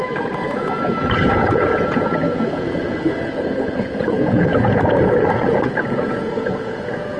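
Underwater bubbling and gurgling, swelling twice, about one and a half seconds in and again around five seconds in, under several sustained steady tones.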